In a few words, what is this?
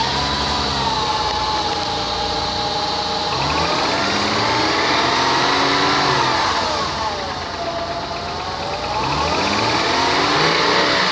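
car engine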